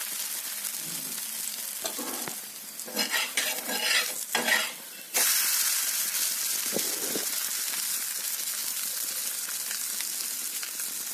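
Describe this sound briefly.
Rice and chana dal batter sizzling as it fries on a hot griddle.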